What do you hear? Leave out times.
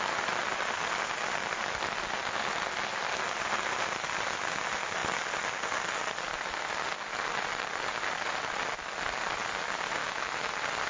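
Steady rain falling on tall grass and leaves: an even, unbroken hiss of many drops.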